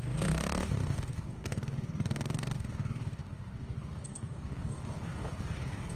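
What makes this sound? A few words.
motorcycle engine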